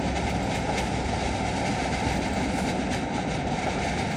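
Steady rumble of a moving car's road and engine noise heard inside the cabin.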